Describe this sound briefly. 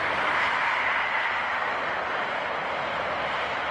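East Coast express passenger train passing at speed.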